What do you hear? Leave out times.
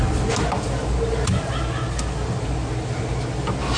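A halibut fillet being handled with a knife on a plastic cutting board: a few light taps and clicks.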